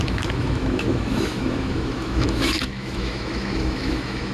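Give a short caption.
Hoverboard hub-motor wheel spinning freely.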